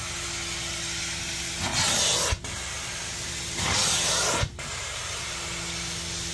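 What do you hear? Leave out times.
Hot-water carpet extraction: a stair tool's vacuum rushes and hisses as it is stroked over carpeted stair treads.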